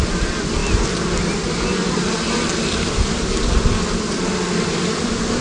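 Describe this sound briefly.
A honeybee colony buzzing in a steady, pitched hum around an open hive.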